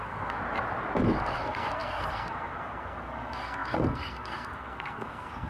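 Two car door slams on a 2008 Scion xB, about three seconds apart, over steady background noise.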